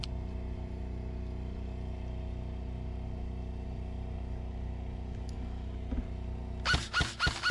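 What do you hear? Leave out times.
A steady low hum with faint knocks runs throughout.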